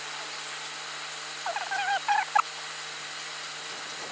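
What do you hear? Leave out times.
Outdoor hiss and rumble with two short falling bird whistles.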